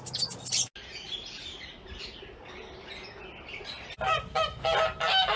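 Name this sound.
goat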